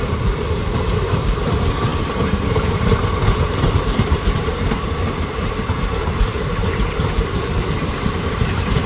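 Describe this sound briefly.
Passenger coaches of an Indian Railways express train rolling steadily past, wheels running on the rails with scattered sharp clacks.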